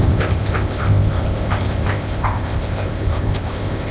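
A dog panting, short breaths repeating a few times a second, over a steady low rumble.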